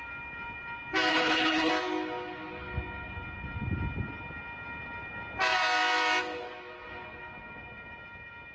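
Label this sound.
train horn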